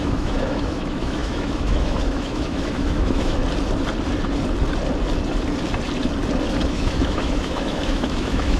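Mountain bike rolling along a muddy trail: steady tyre, drivetrain and wind noise with a low hum and a few small clicks.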